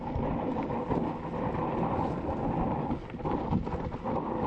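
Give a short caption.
Mountain bike descending a rough trail: a continuous rumble of wind and tyres on dirt and stones, with frequent sharp knocks and rattles from the bike over bumps.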